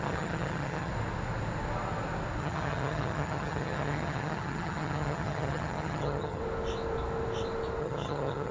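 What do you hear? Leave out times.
Steady mechanical rumble and hiss of paint-shop machinery.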